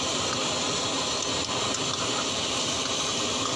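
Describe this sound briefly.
Prawn karahi sizzling and bubbling hard in woks over gas burners, a loud, steady hiss, with a ladle stirring through it.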